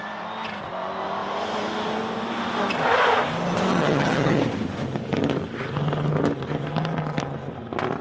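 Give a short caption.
Toyota Celica GT-Four ST185 Group A rally car's turbocharged four-cylinder engine at full throttle, revs climbing and falling back in steps as it changes gear, with short sharp cracks in between.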